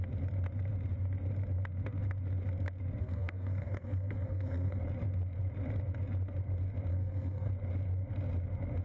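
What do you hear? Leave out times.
Loud, steady low rumble of a bicycle rolling over asphalt, picked up by a GoPro Hero 2 in its sealed housing mounted on the seat post, with road vibration and wind on the camera.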